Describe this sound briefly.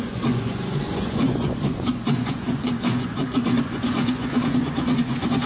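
A steady low engine hum.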